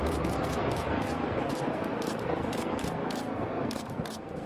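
Dying rumble of high-rise tower blocks collapsing in an explosive demolition, with many sharp clicks and crackles scattered through it. It fades out near the end.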